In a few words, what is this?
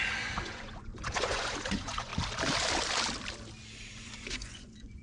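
trolling motor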